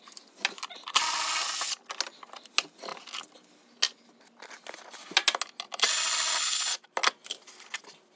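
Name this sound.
power tool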